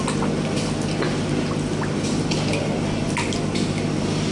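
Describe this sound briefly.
Koi crowding at the pond surface: scattered small splashes and drips of water as the fish break the surface, with a few sharper splashes, over a steady low hum.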